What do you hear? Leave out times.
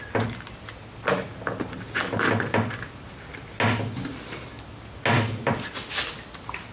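Clicks, knocks and light clatter of hands handling a Stihl 028 AV chainsaw's plastic housing, fuel funnel and filler caps on a workbench.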